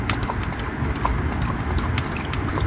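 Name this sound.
vacuum pump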